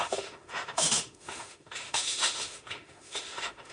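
Things being handled and set down on a desk and its wooden storage boxes: a sharp knock about a second in, then quieter rustling and light clatter.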